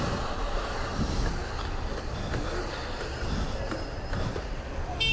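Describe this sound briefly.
A vehicle horn honking repeatedly in traffic.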